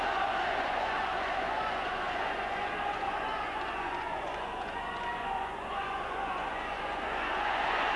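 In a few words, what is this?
crowd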